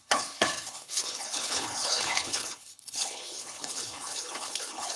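A wooden spoon stirring a thick paste of besan roasted in ghee in an aluminium pot, scraping and swishing steadily, with two or three sharp knocks of the spoon against the pot in the first second.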